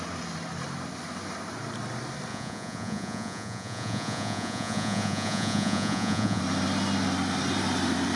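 Off-road SUV's engine running under load as it wades through deep muddy water, the engine note rising and getting louder about halfway through, over a steady wash of water and mud noise.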